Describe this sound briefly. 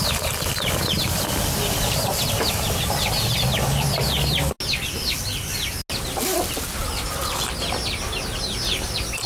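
Chickens clucking and small birds chirping around a rural homestead, with close clicks and smacks from someone eating.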